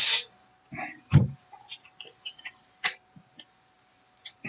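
Stack of trading cards being handled and flipped through by hand: scattered short, irregular clicks and flicks of card edges against one another, with a soft low knock about one and a half seconds in.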